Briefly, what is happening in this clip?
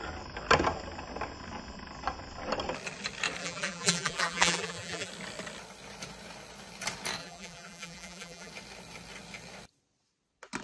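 Hard plastic building blocks and marble-run track pieces clicking and knocking as they are handled, fitted together and pressed onto a studded baseplate. The clicks come in irregular bunches.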